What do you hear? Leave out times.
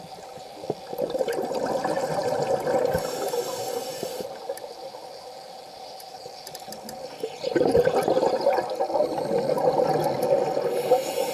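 A scuba diver's regulator breathing, heard underwater: four slow breaths, each a hiss and a long burble of exhaled bubbles, with quieter pauses between them.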